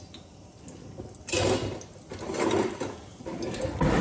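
A kitchen drawer opened and metal utensils rattled in it, then the drawer shut with a thump about four seconds in.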